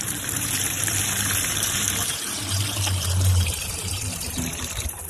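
Water from a garden hose splashing into a plastic bucket as it fills, a steady gushing rush. A brief low rumble rises about halfway through.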